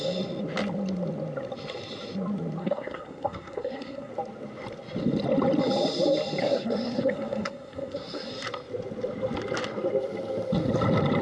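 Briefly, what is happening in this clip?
Scuba diver breathing through a regulator underwater: a hissing breath in.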